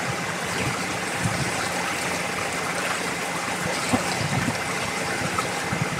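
Garden hose running, a faint steady trickle of water onto a concrete floor, with a couple of light knocks partway through.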